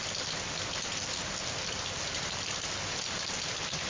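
Steady rain falling: an even hiss with many small, fine drop ticks throughout.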